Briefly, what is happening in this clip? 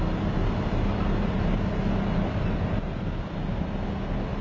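Heavy machinery's diesel engine running steadily with a constant low hum.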